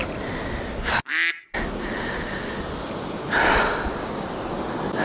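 River water swirling and lapping against the kayak as a large flathead catfish is released, with a short splash about three and a half seconds in as the fish swims down. A brief pitched sound breaks in about one and a half seconds in.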